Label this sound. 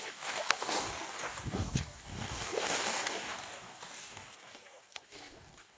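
water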